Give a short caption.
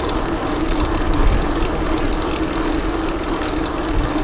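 Mountain bike rolling along a paved street: a steady hum from the tyres over rolling noise.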